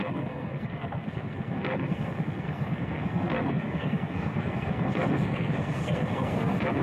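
Muffled, low-fidelity rumbling noise that grows gradually louder, with a sharp hit about every second and a half.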